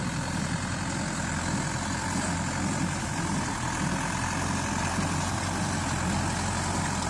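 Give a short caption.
Zetor 6211 tractor's diesel engine running steadily while it drives a Bamford Super 58 small square baler through the hay.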